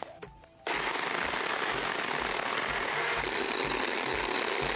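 Ryobi battery-powered chainsaw: the motor starts suddenly about a second in and runs loud and steady, the chain cutting into a dead branch.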